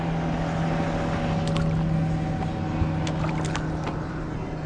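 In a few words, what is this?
boat motor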